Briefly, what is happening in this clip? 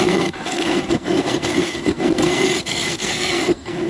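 Turning tool cutting into a spinning maple burl bowl on a wood lathe.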